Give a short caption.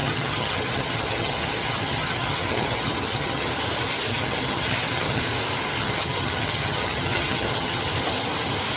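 Prawns frying in hot oil in a karahi, a steady sizzling and bubbling as the water they released boils off.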